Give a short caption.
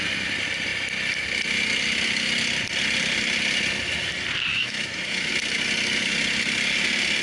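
Enduro motorcycle engine running while riding a rough dirt track, revving up and down, under a steady rushing noise.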